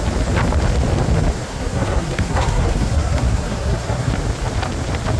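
Blizzard wind blowing hard and buffeting the microphone with a loud, steady low rumble.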